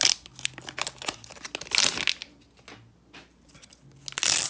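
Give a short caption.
Black foil trading-card pack wrapper crinkling and crackling irregularly as it is pulled open by hand.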